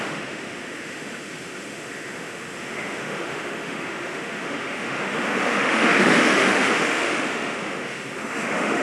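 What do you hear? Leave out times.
Ocean waves washing in and drawing back, the surf swelling and fading in about six slow surges.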